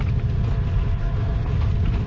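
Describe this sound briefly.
Steady low rumble of wind on the microphone and tyre noise from a moving bicycle, with a faint steady tone running underneath.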